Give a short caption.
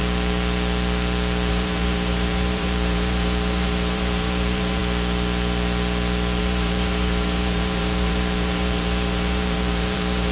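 Steady electrical mains hum, a buzz with many evenly spaced overtones, under an even static hiss.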